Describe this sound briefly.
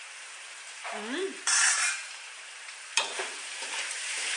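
Pork belly sizzles in a sticky caramelized soy-and-sugar sauce in a wok over the lowest gas flame.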